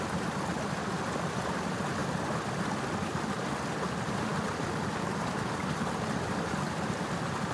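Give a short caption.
Water of a partly frozen river running steadily, a continuous even rush.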